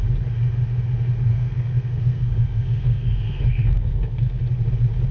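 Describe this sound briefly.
Road and engine noise of a moving car heard from inside the cabin.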